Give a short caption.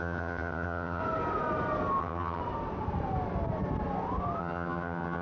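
Several emergency-vehicle sirens wailing at once, their pitches rising and falling in overlapping sweeps.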